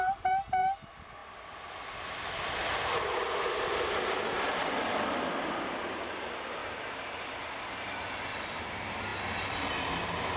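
Electric locomotive HŽ 1142 sounding several short horn toots, a greeting to the trackside filmer, then the loud rolling noise of the night train's passenger coaches passing close by, swelling from about one and a half seconds in.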